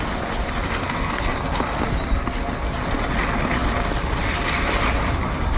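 Ride noise from an electric mountain bike on a trail: a steady rush of wind and tyre noise with a few small knocks and rattles.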